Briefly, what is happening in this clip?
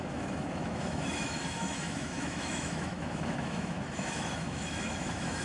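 CSX diesel freight locomotives rolling through a curve, engines running under a steady rumble.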